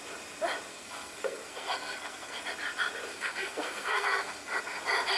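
A woman's shaky, uneven panting breaths in terror. They are sparse at first, then come quicker and louder in the second half.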